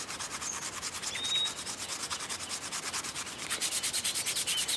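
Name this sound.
heat gun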